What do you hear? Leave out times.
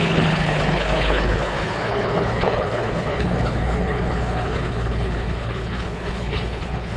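McCormick MC130 tractor's diesel engine running steadily under load while pulling a disc harrow through dry soil.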